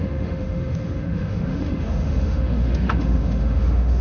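City bus driving, heard from inside the passenger cabin: a steady low engine and road rumble with faint steady whine tones above it, growing a little louder in the second half. A single short click about three seconds in.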